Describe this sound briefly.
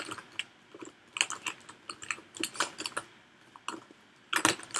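Irregular light clicks and taps of small objects being handled on a tabletop.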